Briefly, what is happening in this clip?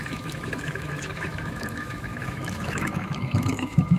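Water running from a tap into a stainless steel sink, pouring and trickling.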